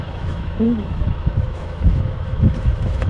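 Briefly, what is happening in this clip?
Hands rummaging through the contents of a dumpster, handling a pillow, a jacket and loose newspapers and flyers, with a few short knocks from the handling. A steady low rumble runs underneath.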